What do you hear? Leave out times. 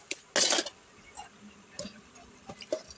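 Raw mango pieces being mixed with ground spices and oil in a steel bowl.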